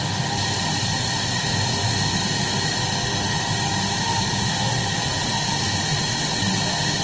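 Steady, faint background hiss with a low hum and no distinct events.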